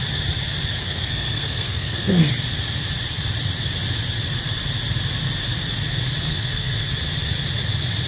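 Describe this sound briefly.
Steady high-pitched insect drone over a low steady hum.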